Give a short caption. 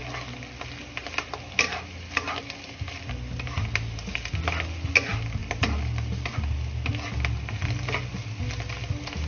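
Diced ham and mushrooms frying in a nonstick wok, stirred with a wooden spatula that scrapes and taps the pan in frequent irregular clicks over a steady sizzle.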